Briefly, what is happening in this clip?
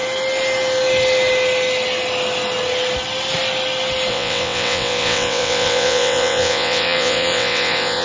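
Vacuum cleaner running steadily on fabric sofa upholstery, a constant high motor whine over rushing suction hiss. The pitch dips briefly a few times.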